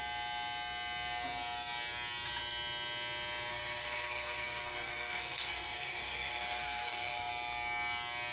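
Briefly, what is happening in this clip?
A corded electric hair clipper running with a steady buzz as it is drawn through long hair, with a few short clicks along the way.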